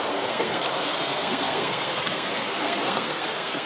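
Steady rushing whir of H0-scale model trains rolling on the layout's track, mixed with hall background noise; it cuts off abruptly near the end.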